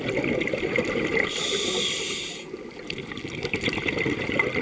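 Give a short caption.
Scuba diver breathing through a regulator, heard underwater.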